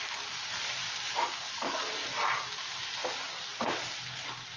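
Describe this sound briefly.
Soaked fenugreek seeds frying in a nonstick pan and stirred with a wooden spatula: a steady faint sizzle under irregular short scrapes of the spatula against the pan.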